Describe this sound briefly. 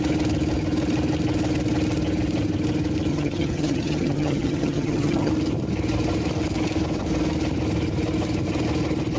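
Outrigger fishing boat's engine running steadily at a constant pitch, a loud unbroken drone.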